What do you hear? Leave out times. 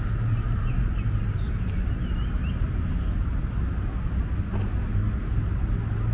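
Steady low rumble of distant city traffic.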